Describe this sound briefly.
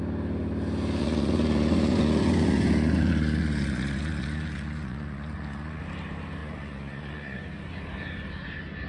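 Cessna Citation Mustang's twin Pratt & Whitney PW615F turbofans passing overhead on landing approach: a rushing jet sound with a faint steady whine that slowly fades away.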